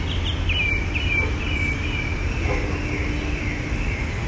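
Outdoor ambience: a steady low rumble under high-pitched chirping, a quick series of short chirps about half a second in running into a wavering trill.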